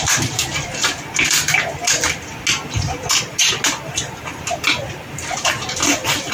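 Eating sounds: irregular sharp crackles and clicks of fried mantis shrimp shells being cracked by hand and chewed.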